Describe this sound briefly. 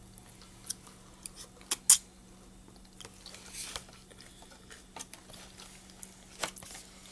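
Eating sounds: a metal fork clicking and scraping in a plastic bowl of spaghetti, with wet chewing between the clicks, over a steady low hum.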